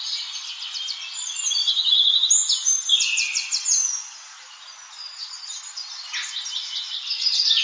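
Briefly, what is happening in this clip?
Small songbirds chirping and trilling in high-pitched, rapid phrases, several calls overlapping and coming in bursts.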